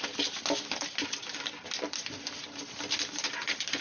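Origami paper being folded and creased by hand on a tabletop: irregular soft crinkles, rustles and taps.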